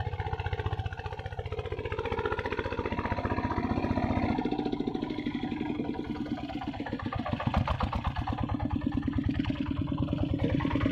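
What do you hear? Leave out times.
Engine of a walk-behind hand tractor running steadily while it tills the field, with a fast, even chug.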